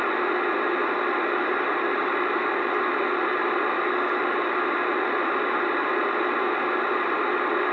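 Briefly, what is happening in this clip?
CB radio receiver on AM putting out steady, loud static hiss, with no station coming through.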